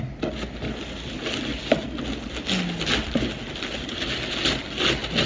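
Tissue paper crinkling and rustling in short, irregular crackles as hands unwrap it inside a cardboard box, with one sharper click about one and a half seconds in.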